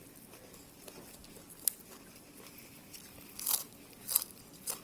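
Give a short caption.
Close-up crunching and chewing of raw vegetables: irregular crisp bites and chews.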